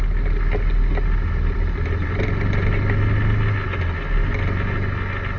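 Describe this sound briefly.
ATV engine running steadily at trail speed, its level rising and falling with the throttle, with scattered knocks and rattles from the machine bouncing over a rough, rooty dirt trail.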